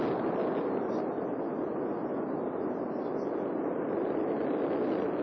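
Soyuz-U2 rocket engines at liftoff: a loud, steady, dense rumble that eases slightly near the end.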